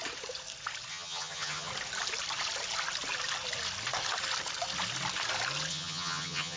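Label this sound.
running water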